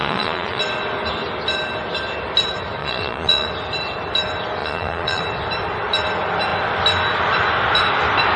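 Level-crossing warning bell striking steadily, about once a second, each strike ringing on briefly. Under it, the faint rumble of an approaching CDC diesel commuter railcar grows louder toward the end.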